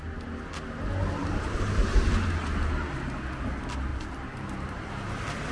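Road traffic noise, a low rumble with a vehicle passing on the adjacent road, swelling to its loudest about one and a half seconds in and then easing.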